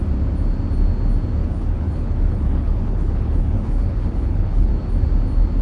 Tunnel University of Kansas, Lawrence, Kansas, USA - KU Tunnel
Recording within pedestrian tunnel at University of Kansas. Sounds of machinery just outside entrance and leaves being swept by wind.